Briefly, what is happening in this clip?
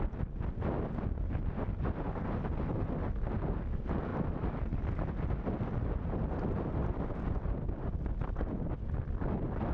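Mountain bike descending a rough gravel track at speed: constant wind buffeting on the microphone over the crunch of tyres on loose stones, with frequent knocks and rattles from the bike over the rocks.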